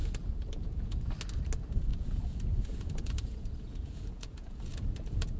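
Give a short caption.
Dry grass and straw burning in a clay mud stove, crackling with many sharp pops. A steady low rumble runs underneath.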